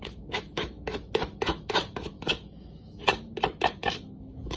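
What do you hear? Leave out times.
Sticky sourdough being scraped out of its bowl onto a floured table.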